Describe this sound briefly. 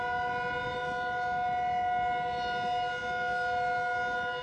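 Tornado warning siren with a rotating horn sounding a steady tone during a test, its pitch held level rather than wailing.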